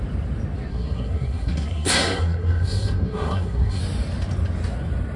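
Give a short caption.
A man's hard, forceful breathing during a drop set of Romanian deadlifts.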